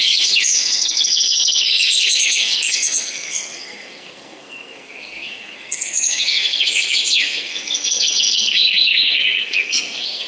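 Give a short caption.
Small birds chirping and twittering in a busy, high-pitched chorus of rapid calls.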